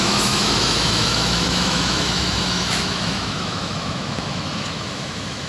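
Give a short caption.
Road traffic passing.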